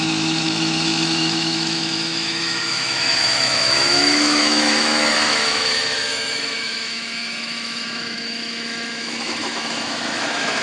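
Radio-controlled model airplane's engine running with a high whine as the plane flies past. The engine grows louder and its pitch drops as it passes about three and a half to four and a half seconds in, then the sound eases off and builds again near the end.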